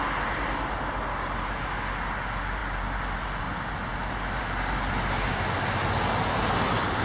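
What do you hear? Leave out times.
Steady road traffic noise: a continuous low rumble of passing cars with faint engine hum.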